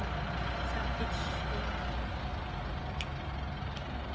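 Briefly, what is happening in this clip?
A woman talking quietly over a steady low mechanical hum, like an engine idling, with a couple of faint clicks.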